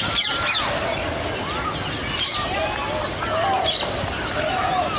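Small birds chirping: three quick, sharp chirps at the start, then single chirps about two and a half and four seconds in.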